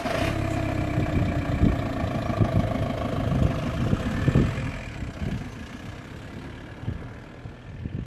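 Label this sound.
car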